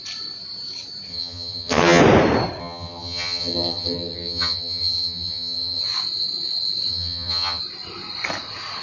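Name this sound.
firecracker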